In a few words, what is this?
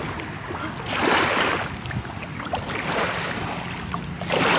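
waves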